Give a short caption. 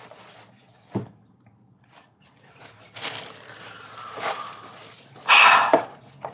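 Packaging and paper rustling with items being handled as a gift box is unpacked.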